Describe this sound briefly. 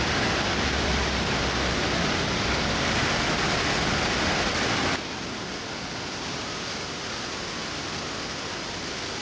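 Loud, steady rush of fast-flowing water.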